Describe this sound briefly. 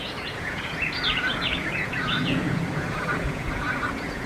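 Wild birds calling and singing over one another in a busy, continuous chorus of short chirps, trills and quick sliding notes.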